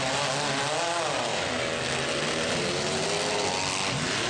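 Engines of several demolition-derby economy compact cars revving hard as they push against each other, the pitch rising and falling with the throttle.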